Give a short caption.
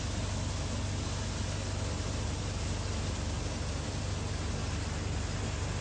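Punni self-propelled combine harvester working through a soybean crop.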